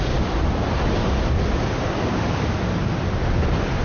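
Sea surf rushing and breaking against the rocks, a steady roar, with wind buffeting the microphone.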